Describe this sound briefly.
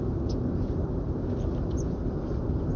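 Steady low rumble of wind buffeting the camera's microphone, with a few faint high ticks scattered over it.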